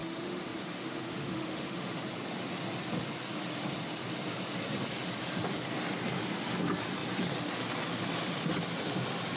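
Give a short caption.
Automatic car wash heard from inside the car: a steady rain-like hiss of water jets and spray on the body and windshield.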